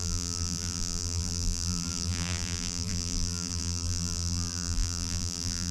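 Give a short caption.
Steady, high-pitched shrilling of an insect chorus, with many short faint chirps above a low background hum.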